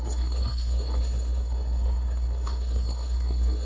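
Steady low electrical hum on the recording, with a faint thin high whine starting about half a second in. Two faint clicks come through, one just after the start and one near three seconds.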